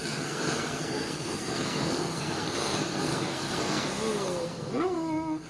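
Handheld butane kitchen torch flame hissing steadily, cutting off about five and a half seconds in.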